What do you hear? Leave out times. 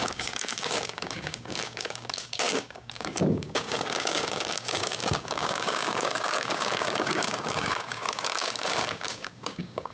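Shiny wrapping paper of a cookie pack crinkling and tearing as it is unwrapped by hand, with a thin plastic cookie tray crackling as it is pulled out.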